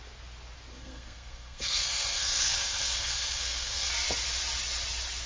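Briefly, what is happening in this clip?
Chaffle batter of eggs and cream cheese sizzling as it is poured onto the hot plate of a mini waffle maker.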